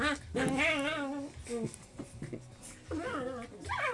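English Springer Spaniel puppies vocalising while play-fighting: short whining growls and one long, wavering whine about a second in.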